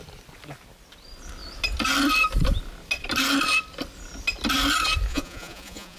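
Old cast-iron hand water pump being worked: three strokes of the handle about a second and a half apart, each a short, loud rasping noise. The pump is not drawing water.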